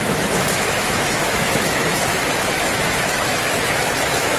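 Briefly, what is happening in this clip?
Steady heavy rain with low rolls of thunder underneath.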